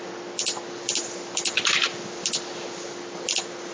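About half a dozen light, irregular clicks at a computer, several coming in quick pairs, over a faint steady hum.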